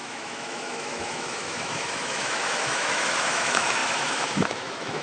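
GM 2.2-litre SFI four-cylinder engine of a 2002 Chevrolet Cavalier idling under the open hood, growing louder for a few seconds and then easing off. There is a brief thump about four seconds in.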